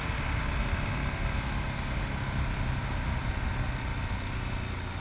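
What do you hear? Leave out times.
Yamaha MT-03's 660cc single-cylinder engine running under way, its revs rising and falling several times over a steady rushing noise.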